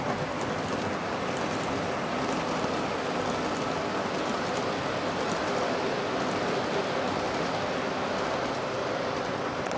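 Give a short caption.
Model trains running on a layout: a steady rolling noise from the wheels and motors of model class 141/181 diesel locomotives and their coaches and wagons on the track, with a few sharp clicks.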